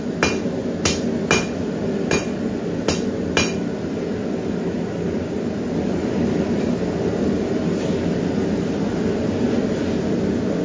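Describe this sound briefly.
Hand hammer striking a red-hot 3/8-inch square steel bar on an anvil to straighten it.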